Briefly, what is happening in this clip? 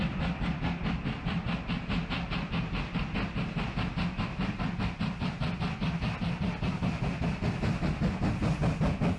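Model railway goods train running on the track: a continuous rattle of wheels on rail.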